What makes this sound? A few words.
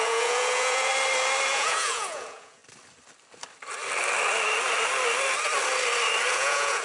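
chainsaw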